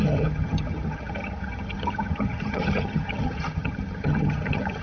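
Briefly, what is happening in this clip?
Water sloshing against a plastic kayak hull and splashing from double-bladed paddle strokes as the kayak is paddled across calm sea. The sound is uneven.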